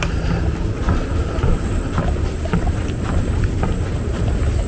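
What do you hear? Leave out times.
Footsteps along a dirt trail, heard as an uneven low rumble with scattered small clicks on a handheld camera's microphone, and a faint steady high tone underneath.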